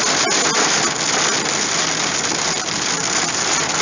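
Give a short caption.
Heavy rain drumming on a car's windshield and roof, heard from inside the cabin as a loud, dense hiss of countless small impacts. The engine and road noise run faintly underneath.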